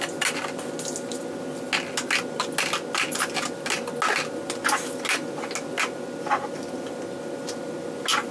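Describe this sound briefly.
Plastic bottles, cans and hair tools knocking and clattering against each other and against plastic storage bins as they are picked up, sorted and set down. The knocks are irregular.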